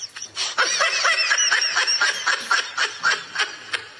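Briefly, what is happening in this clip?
A man laughing uncontrollably: a long unbroken run of quick, high-pitched laugh bursts.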